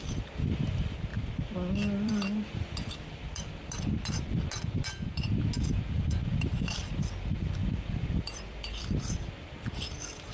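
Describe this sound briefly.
A metal spoon repeatedly clinks and scrapes against a glass plate, gathering the last bits of food, with close-up chewing.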